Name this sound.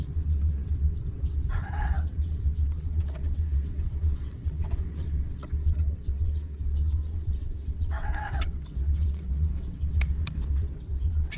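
animal call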